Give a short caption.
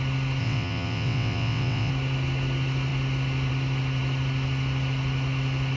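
Steady fan hum from a running Creality Ender 3 Pro 3D printer, with a few short clicks of its LCD control knob.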